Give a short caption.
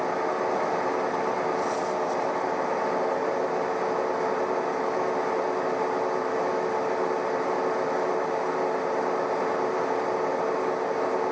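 TOS SN63B metal lathe taking a heavy roughing cut on a wheel hub with an insert tool: a steady cutting noise over the hum of the running lathe.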